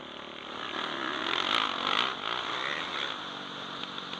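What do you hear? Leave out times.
Motocross bike engine revving up and easing off again and again as it is ridden round a dirt track, heard from a helmet camera.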